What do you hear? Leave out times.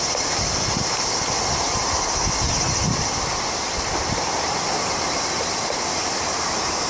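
A steady, high-pitched chorus of insects, with a few brief low bumps on the microphone.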